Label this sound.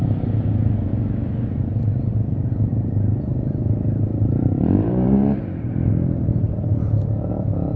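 vehicle engine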